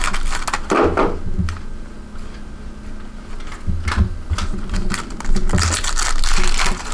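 Trading cards being handled and flipped, with a pack's wrapper crinkling and tearing in two spells of rustling: one at the start and one around six seconds in, with small card taps in between.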